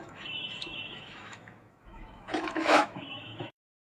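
Moist garden soil being scooped by hand and dropped into a plastic pot: soft crumbly rustling, with a louder rustle about two and a half seconds in. The sound cuts off abruptly shortly before the end.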